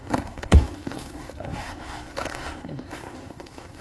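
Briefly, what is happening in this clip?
Irregular walking footsteps with a crunching texture, broken by four sharp thumps.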